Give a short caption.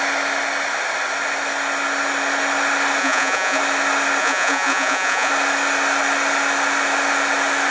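Electric heat gun blowing steadily on heat-shrink tubing to shrink it down over a cable joint: an even rush of air with a steady low hum under it.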